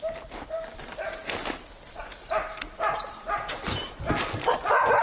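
Dogs yipping and whining in a string of short pitched calls, growing louder and busier near the end, with a few faint high chirps in the middle.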